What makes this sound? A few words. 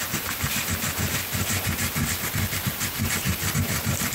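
crayon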